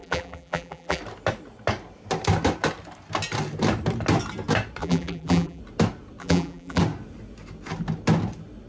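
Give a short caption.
Irregular clicks and sharp knocks of a sewing machine's casing and loose internal parts being handled, shifted and knocked against a workbench during disassembly, some knocks much louder than others.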